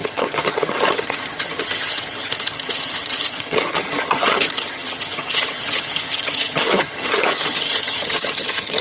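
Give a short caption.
A cardboard sign being peeled and ripped off a clear plastic packaging window: the stiff plastic crinkles and the glued cardboard tears in many small crackles.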